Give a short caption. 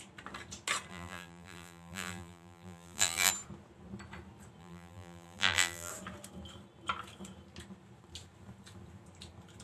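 A metal spatula stirring cashews and almonds roasting in a little oil in a small pan, with scattered scrapes and clicks against the pan.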